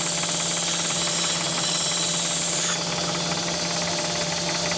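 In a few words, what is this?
lathe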